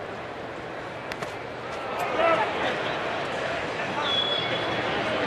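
Ballpark crowd murmur with faint scattered voices, swelling slightly from about one and a half seconds in; a brief high tone sounds near the end.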